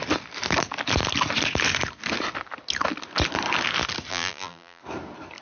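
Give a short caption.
Paper baking liner being peeled off the sides of a chocolate cake, crinkling and tearing in quick crackly strokes.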